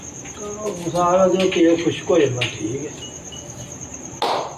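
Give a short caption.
Crickets chirring in a steady, high, unbroken trill.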